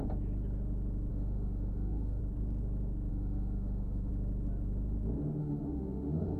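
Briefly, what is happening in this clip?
Mercedes 190E 2.5-16V rally car's 16-valve four-cylinder engine heard from inside the cabin, running loud at steady held revs.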